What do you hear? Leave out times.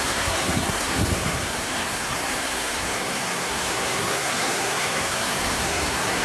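Close-up roar of a tall waterfall crashing into its rocky pool: a steady, even rush of falling water.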